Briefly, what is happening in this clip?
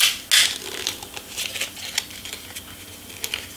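Wrapping paper being folded and creased around the ends of a small gift box: light crinkling with scattered sharp taps.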